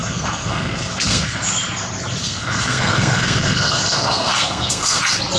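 Dry leaf litter rustling and crackling under moving monkeys, with one sharp click about half a second in.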